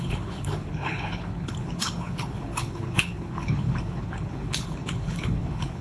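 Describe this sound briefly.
Close-up eating sounds of a woman biting and chewing chili-oil-soaked spicy lobster meat: wet mouth smacks and irregular sharp clicks, with dripping oil.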